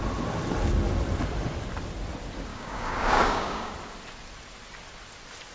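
Steady rain with a low thunder rumble, and one rising-and-falling whoosh about two and a half seconds in before the sound thins out.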